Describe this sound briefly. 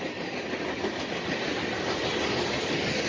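Cars of a CSX mixed freight train rolling past: loud, steady noise of steel wheels running on the rails, swelling and easing slightly as the cars go by.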